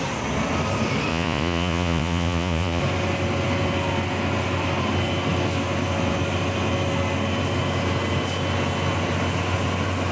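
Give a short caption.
Heavy diesel engines of a concrete mixer truck and a concrete pump truck running steadily under load while concrete is being discharged into the pump.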